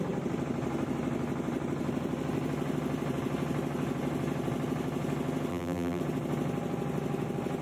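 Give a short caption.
Engine of a concrete mixer and bucket hoist machine running steadily under load.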